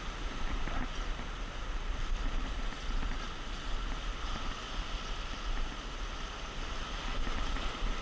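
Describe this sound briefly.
Surf washing and breaking against shore rocks, with wind buffeting the microphone as a low rumble.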